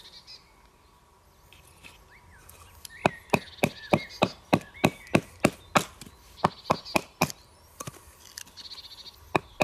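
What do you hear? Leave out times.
A knife blade working birch wood in quick rhythmic strokes.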